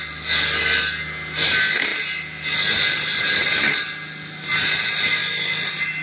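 Wood planing machine running with a steady motor hum, its cutter loudly working wood in about five surges roughly a second apart, the last dying away near the end.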